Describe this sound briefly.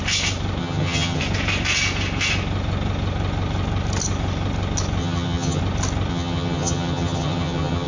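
Caterpillar D4C bulldozer's diesel engine idling steadily, with sharp metal clinks and rattles of a steel chain and cable being rigged.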